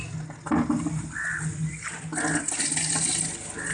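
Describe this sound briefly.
Water from a wall tap pouring into a plastic bucket.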